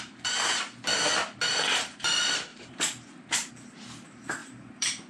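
Cordless drill/driver with a long extension spinning bolts out of the top of the engine in five short bursts, each about half a second. These are followed by four separate sharp metallic clicks from the parts being handled.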